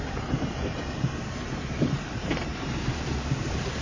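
Inside a vehicle driving on a rough dirt road: steady engine and road rumble, with a few short knocks and rattles.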